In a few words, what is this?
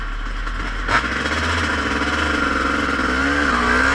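dirt bike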